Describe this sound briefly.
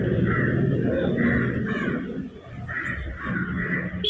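A deaf girl's voice, making unintelligible speech sounds as she answers in sign language.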